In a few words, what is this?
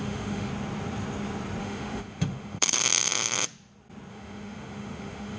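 MIG welder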